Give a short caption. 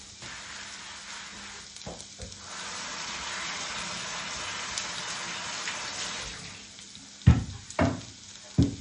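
Food frying in a pan, crackling and popping.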